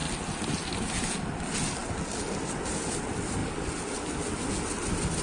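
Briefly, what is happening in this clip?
Thin plastic bag crinkling and rustling as spice powder is shaken out of it into a plastic jar, over a steady rushing background noise.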